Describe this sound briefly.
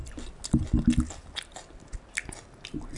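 Close-miked eating of panipuri: crisp, hollow puri shells crunching and crackling as they are bitten and chewed, mixed with wet chewing.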